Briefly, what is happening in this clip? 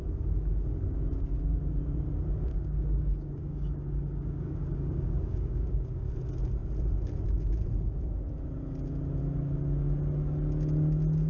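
In-cabin sound of a BMW E36 318is four-cylinder engine driven hard on track, under heavy road and tyre rumble.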